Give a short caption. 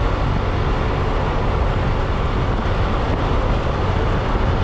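Motorcycle on the move at a steady pace: its engine running evenly under a constant rush of road noise, with no changes in speed or sudden sounds.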